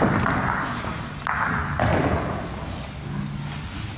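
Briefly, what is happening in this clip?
Pool balls clacking together in a large hall.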